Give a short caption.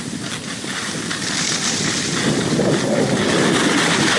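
Skis or a board sliding down a groomed run: a steady rushing hiss and scrape of edges on packed snow, with wind on the microphone.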